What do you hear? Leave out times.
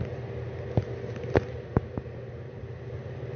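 Tank toilet flushing.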